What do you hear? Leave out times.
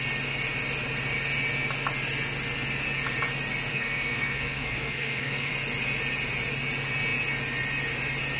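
Miniature coaxial RC toy helicopter's small electric motors and twin rotors whirring in flight, a steady high-pitched whine.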